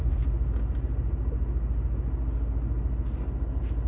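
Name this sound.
car engine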